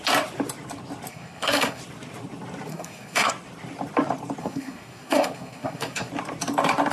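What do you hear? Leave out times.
Metal bar clamps being fitted and screwed tight around a glued stack of wooden panels, with wood pieces set in place: scattered clicks and knocks of metal and wood.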